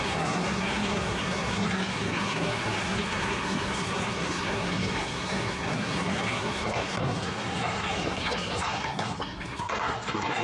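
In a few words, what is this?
running water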